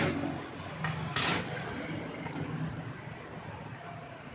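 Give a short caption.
Handling noise while a blade is fitted on a handheld stone cutter.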